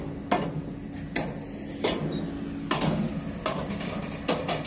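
A 280-ton crawler crane travelling on its tracks: the steel track shoes clank and knock at an uneven pace, a little under two a second, over the steady hum of its engine.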